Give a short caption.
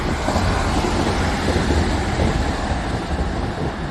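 Wind buffeting the microphone over the running noise of a passing JR West 227 series electric commuter train.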